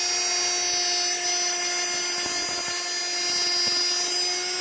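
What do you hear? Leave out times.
Handheld electric router running at speed, its bit cutting along the edge of a wooden board for a tongue-and-groove joint: a steady high whine that holds one pitch.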